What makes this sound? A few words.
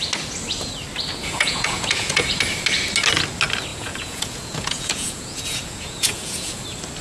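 tapping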